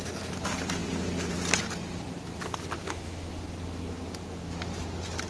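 Secateurs snipping dry Love-in-a-Mist (nigella) seed heads into a paper bag: scattered sharp snips and crackles, the loudest about one and a half seconds in, over a steady low background drone.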